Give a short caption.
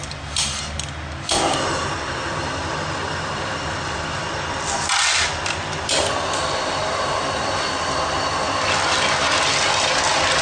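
Gas wok burner running with a steady rushing roar while snails sizzle and are stirred in a pan.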